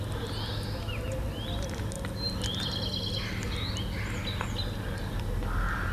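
Small birds chirping: repeated short rising chirps, with a brief trill about two and a half seconds in, over a steady low hum. Faint clicks of kittens licking and chewing soft wet cat food come through underneath.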